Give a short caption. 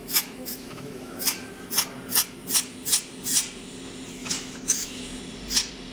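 Cold welding machine firing pulse after pulse through its tungsten-electrode torch onto metal, with filler wire fed into the joint.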